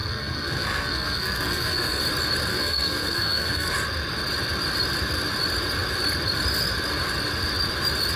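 Insects chirring steadily in an unbroken high drone, with a fainter lower drone and an even hiss underneath.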